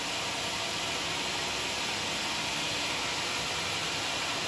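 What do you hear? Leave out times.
Bandsaw sawmill blade, an American-made blade on test, cutting a beam of rotting johar wood with a steady sawing noise.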